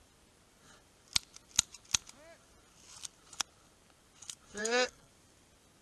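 Sharp single cracks of airsoft pistol shots, about six at uneven intervals, followed near the end by a short shout.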